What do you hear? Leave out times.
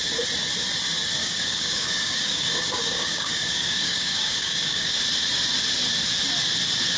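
Steady, high-pitched insect chorus, with a few faint short squeaks over it.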